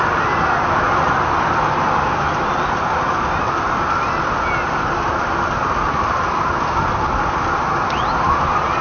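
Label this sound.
siren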